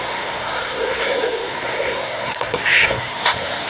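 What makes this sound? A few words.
bird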